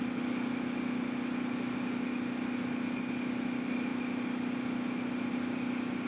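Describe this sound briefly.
Steady machine drone with a constant low hum and fixed high whines, unchanging throughout; no gunfire.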